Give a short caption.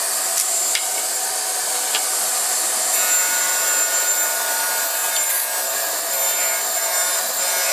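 Table saw running and ripping a timber board to width: the steady whine of the spinning blade with the rasping noise of the cut.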